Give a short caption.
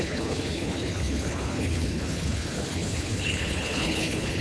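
Double-stack intermodal container well cars of a freight train rolling past at speed: a steady heavy rumble and clatter of steel wheels on the rails.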